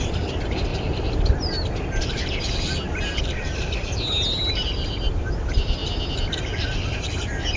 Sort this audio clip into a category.
Soundscapes > Nature